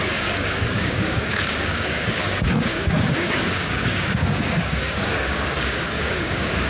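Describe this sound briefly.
Outdoor show-jumping arena ambience: a steady murmur of spectators.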